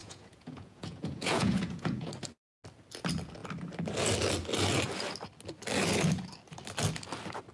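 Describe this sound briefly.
Carpet being trimmed along the wall by hand with a knife: irregular tearing, crunching strokes as the blade cuts through the carpet backing, with rustling and scraping of the cut-off strip and a few knocks.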